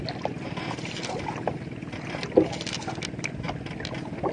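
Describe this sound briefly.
A small boat's gasoline engine running steadily at idle, with scattered light clicks and knocks as a spinning reel is worked.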